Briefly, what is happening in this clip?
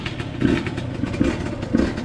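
TM 250 two-stroke single-cylinder dirt bike engine coming closer and getting louder.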